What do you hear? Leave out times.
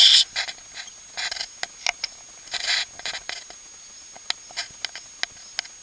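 Close-up handling noise.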